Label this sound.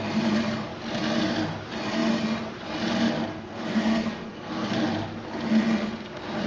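pen on paper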